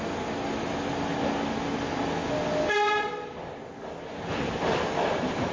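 New York City subway B train of R68-series cars pulling out of a station, a steady rumble of motors and wheels. About halfway through a brief two-note signal sounds, a higher note then a lower one, and after it the running noise grows louder as the train gathers speed.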